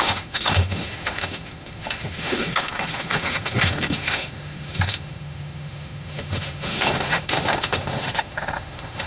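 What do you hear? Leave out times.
French bulldog's collar tags and studded collar jingling and clinking in irregular bursts as she noses and paws behind a pipe, after a mouse.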